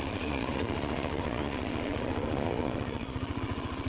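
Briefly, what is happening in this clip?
Yamaha Raptor 700R ATV's single-cylinder four-stroke engine running as the quad rides a dirt trail.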